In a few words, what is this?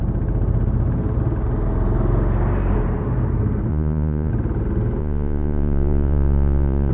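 motorcycle engine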